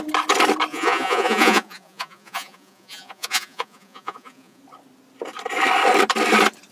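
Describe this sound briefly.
Spokeshave shaving a bevel along the edge of a wooden canoe frame piece: runs of quick scraping strokes in several bursts, with pauses and small clicks and knocks between them.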